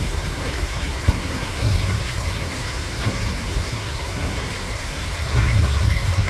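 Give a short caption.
Steady rain, an even soft hiss with a few sharper drips scattered through it, over a low rumble.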